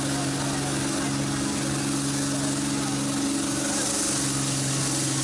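Dodge Ram pickup's Cummins turbo-diesel running at a steady speed after its pull, with a small change in engine note about three and a half seconds in.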